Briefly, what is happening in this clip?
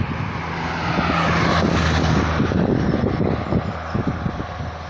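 A motor vehicle passing close by.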